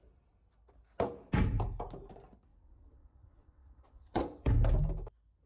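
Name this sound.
cricket bat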